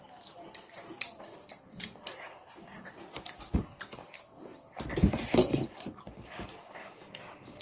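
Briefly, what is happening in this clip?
Two people eating crisp tambis (water apple) with forks, with chewing and scattered light clicks of forks on the plate.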